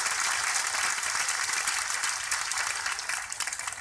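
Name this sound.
applause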